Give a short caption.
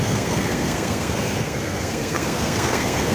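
Steady rushing noise of a fast-flowing river in flood, mixed with wind buffeting the phone microphone.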